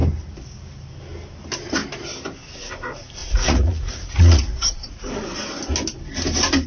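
Scattered knocks, thumps and rustling from handling a disassembled LCD TV's metal chassis on a cloth-covered table, with the loudest thump a little past halfway.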